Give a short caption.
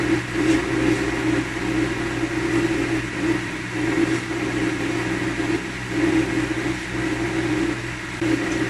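Steady mechanical hum of a running motor.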